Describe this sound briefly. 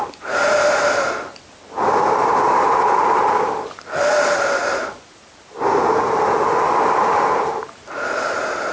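A man breathing deeply and audibly to recover after a set of cross runs.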